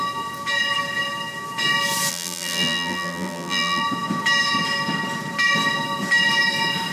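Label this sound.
steam locomotive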